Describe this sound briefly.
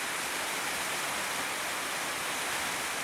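Heavy rain pouring steadily onto leafy garden plants: an even, unbroken hiss.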